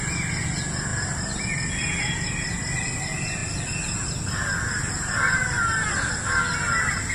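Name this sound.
bird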